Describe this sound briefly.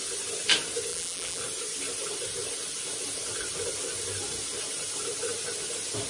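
Bathroom faucet running in a steady stream into the sink.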